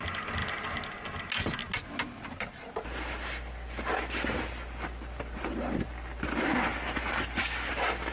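Rustling of the slippery nylon shell of a puffy sleeping bag and its strapped stuff sack as they are handled, over a steady low hum. A few sharp clicks or knocks come just before, about one and a half to two and a half seconds in, and they are the loudest sounds.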